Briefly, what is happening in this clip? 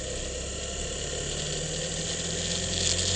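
Vehicle engine heard from inside while pulling away and accelerating through the gears.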